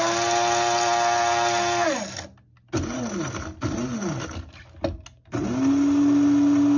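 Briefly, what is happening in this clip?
Electric blade coffee grinders, a Capresso and a Krups Silent Vortex, grinding beans.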